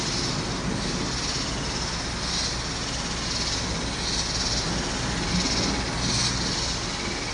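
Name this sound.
insects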